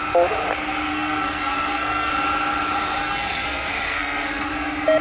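Airbus A300-600 freighter's Pratt & Whitney turbofans running at taxi power on the runway: a steady jet whine and rush with a few unchanging high tones.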